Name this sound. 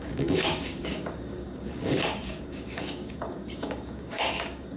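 knife chopping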